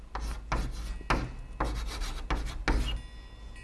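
Chalk writing on a blackboard: a quick run of short scraping strokes as a Chinese character is written, stopping about three seconds in.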